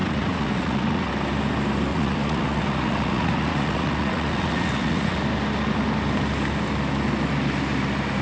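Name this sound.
helicopter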